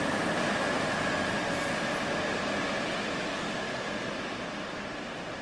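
EWS Class 66 diesel locomotives passing and drawing away along the track, a dense running rumble with a thin steady high whine, fading steadily as they recede.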